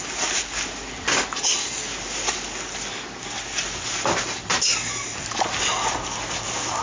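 Disposable diapers rustling and crinkling as a toddler grabs and shakes them, with a few sharp crackles, the loudest about four and four and a half seconds in.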